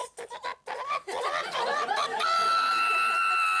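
A woman's vocal trumpet impression: some sputtering and giggling, then a single high, squeaky note held steady for about a second and a half. It is a poor imitation of a trumpet.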